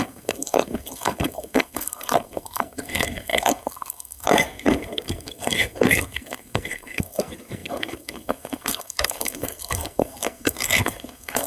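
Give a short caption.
Close-up chewing and crunching of crushed chalk: a dense, irregular crackle of brittle pieces being bitten and ground between the teeth.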